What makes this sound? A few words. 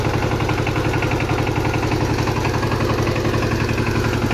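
power tiller engine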